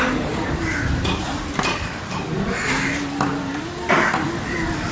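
A knife blade knocking against a wooden chopping block as skipjack tuna is cut into chunks: sharp knocks, about one a second.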